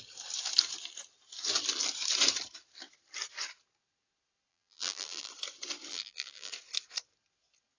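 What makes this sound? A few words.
plastic leaves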